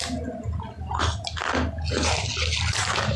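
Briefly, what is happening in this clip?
Close-up crunching and chewing of shards of a baked clay pot (matki): about seven sharp, irregular crunches as the pieces are bitten, with softer grinding chews between them.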